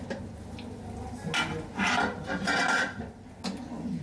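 An aluminium lid clinks as it is lifted off a karahi, then a wooden spatula scrapes and turns braising goat meat in the pan in a few strokes during the second half.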